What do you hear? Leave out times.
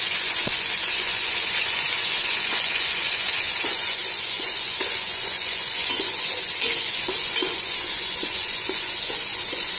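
Chopped tomatoes, shallots and curry leaves sizzling in hot oil in a pot, a steady hiss that eases gradually.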